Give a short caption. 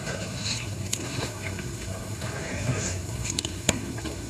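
Close-up eating sounds of a seafood boil eaten by hand: chewing, mouth smacks and small clicks of fingers picking through crab and shellfish.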